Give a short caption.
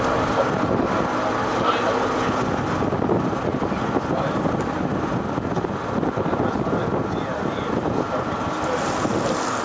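A river cruise boat's engine running steadily under way, a constant drone heard from inside the cabin.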